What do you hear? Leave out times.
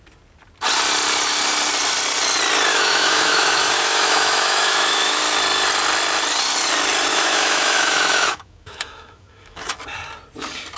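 Cordless reciprocating saw (Sawzall-type) with a short metal-cutting blade sawing into a steel foundation bolt, scoring it rather than cutting it through.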